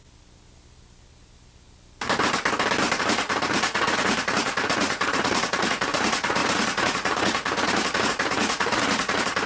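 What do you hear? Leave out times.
Leather speed bag punched in fast combinations, rattling continuously against its wooden rebound board in a rapid machine-gun-like drumming.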